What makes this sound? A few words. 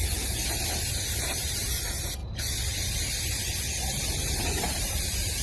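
aerosol spray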